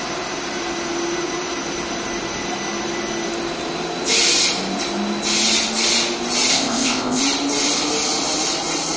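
Light-rail tram pulling away, its electric drive whining upward in pitch as it accelerates, with a series of loud hissing bursts from about four seconds in over a steady mechanical hum.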